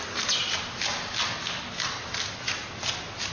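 Wide paint brush loaded with watered-down eggshell wall paint being flicked again and again, a hand dragged back across the bristles so they snap forward and spatter paint, about three quick flicks a second.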